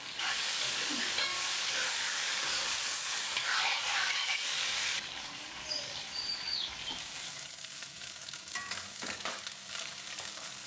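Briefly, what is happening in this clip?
Chicken sizzling and frying in a black iron wok over a wood fire.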